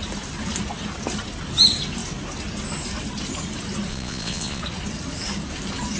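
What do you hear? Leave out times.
Light autumn rain dripping and pattering onto earthenware jangdok crocks, scattered single drops ticking throughout. A few short, high bird chirps come through.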